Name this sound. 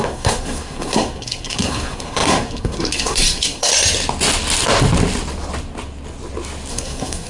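plastic packaging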